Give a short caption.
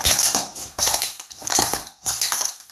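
Plastic pieces of a toy train cracking, snapping and clattering under the rubber soles of Nike Air Force 1 sneakers as they are stepped and ground into the pile. The crunching comes in irregular bursts of rapid clicks, with a few short pauses.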